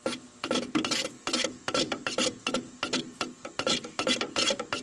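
A wooden paint stick stirring etching primer in its can, knocking and scraping against the sides in quick, irregular strokes, about three or four a second.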